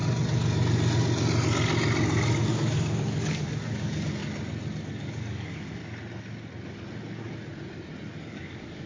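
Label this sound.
train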